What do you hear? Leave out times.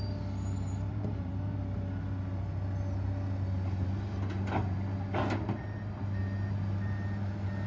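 Komatsu PC200-8M0 excavator's diesel engine running steadily at working speed.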